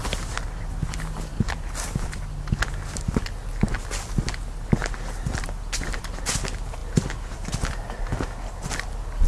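Footsteps of a person walking along a grassy dirt path, an uneven run of light steps, roughly two a second.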